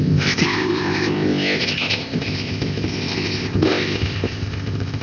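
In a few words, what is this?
motorcycle engine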